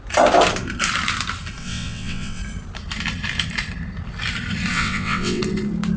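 Pestle stirring and mashing a wet frog chili paste in a mortar, with a short louder knock about half a second in, then scattered small clicks and scrapes.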